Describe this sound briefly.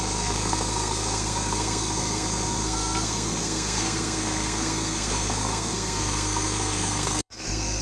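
JCB 3DX backhoe loader's four-cylinder diesel engine running steadily at close range, a constant hum with no break.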